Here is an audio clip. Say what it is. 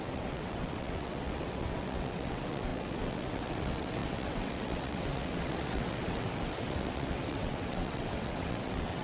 Soundscapes > Nature
2025 09 11 06h00 Foret dominale de Detain-Gergueil - Omni mode h2n Q4
Subject : Ambience recording of the Foret dominale de Detain-Gergueil using a zoom H2n in 4channel surround mode. Here combing the sounds into 2 channels in post. Date YMD : 2025 September 11 at 06:00 Location : Gergueil 21410 Bourgogne-Franche-Comte Côte-d'Or France Hardware : Zoom H2n. With a freezer bag to protect it against rain and a sock over it for a wind-cover. Mounted up a tree on a Small rig magic arm. Weather : Processing : Trimmed and normalised in Audacity, mixed the front L/R and back L/R into this "surround" recording. Notes : Tips : Multiple other recordings throughout the night.